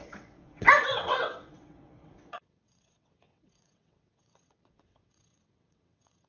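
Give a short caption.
Light taps and clicks.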